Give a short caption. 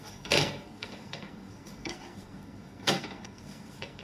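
Metal spatula scraping and knocking against a tawa griddle while two parathas are turned.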